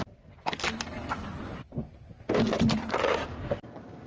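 A car tyre rolling over and crushing small objects, first water-bead balls and later a tin box, in about four short clips. The clips are full of crunching, popping and sharp cracks, and each one is cut off abruptly.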